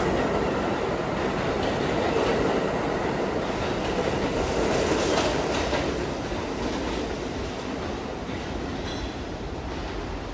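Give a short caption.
Subway train pulling out of a station platform, its cars running past on the rails with a steady rumble.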